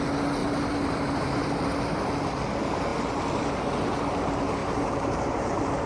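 Motor boat engine running with a steady low hum over a steady background hiss; the hum weakens about halfway through.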